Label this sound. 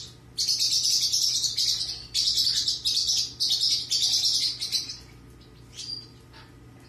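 conure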